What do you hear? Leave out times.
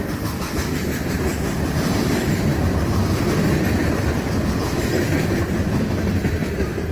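A Union Pacific diesel locomotive's horn sounds a short blast.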